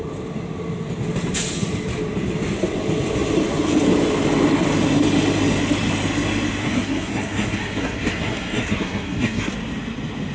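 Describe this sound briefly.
A ČD Class 814 Regionova diesel railcar passes over a level crossing.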